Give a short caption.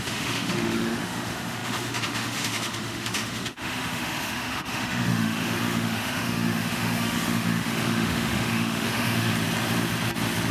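Tractor diesel engines running steadily under load, with a PTO-driven Mengele trailed forage harvester picking up and chopping grass for silage.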